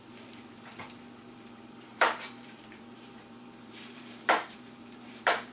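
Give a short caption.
A kitchen knife cutting a green honeydew melon on a wooden cutting board: scattered knocks of the blade against the board as the rind is trimmed.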